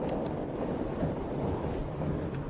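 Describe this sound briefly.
Mountain bike riding over a snow-covered trail: a steady rumble and rattle from the tyres rolling over the snow and the bike itself.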